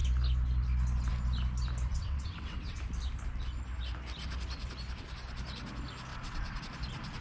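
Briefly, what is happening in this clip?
Paper towel rubbing and wiping over the plastic around a chainsaw's carburettor mounting, with short scratchy strokes.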